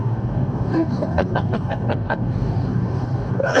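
Steady low rumble of a car's engine and tyres heard inside the moving car's cabin. About a second in, a short run of quick breathy laugh pulses.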